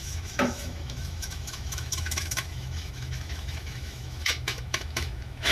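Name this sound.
CD drive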